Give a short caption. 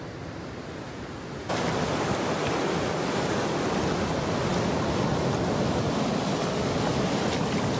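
Shallow water rushing and foaming over rocks close to the microphone.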